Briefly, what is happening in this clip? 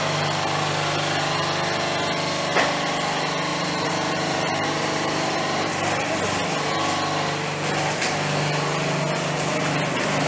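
Electric coconut-husk peeling machine running steadily with a low hum, its rollers tearing husk off the coconuts being fed in, with occasional sharp cracks as the fibre is ripped away.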